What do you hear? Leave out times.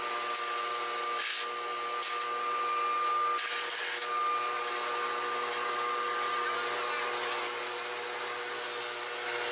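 Homemade turbo stove (turbokamina) running.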